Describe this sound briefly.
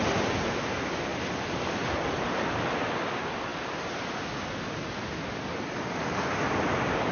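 Ocean surf: waves breaking and washing back.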